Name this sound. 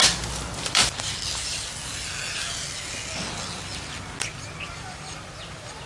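coconut frond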